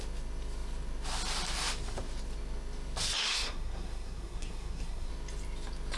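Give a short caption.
Pen drawing lines on paper: a few short scratchy strokes.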